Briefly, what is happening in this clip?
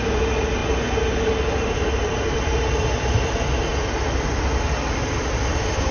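Steady airliner cabin noise inside a Boeing 737 MAX 9 in flight: a constant low rumble and rushing air, with a steady hum underneath.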